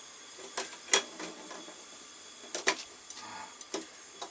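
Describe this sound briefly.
Gas burner of a small portable grill hissing steadily while its gas valve is adjusted for a clean blue flame. A few sharp clicks and taps come from the valve and fitting being turned.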